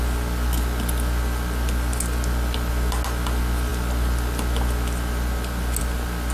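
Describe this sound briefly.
Scattered faint clicks and ticks of a precision screwdriver on the tiny screws and metal brackets of an iPhone 6 logic board, over a steady low electrical hum.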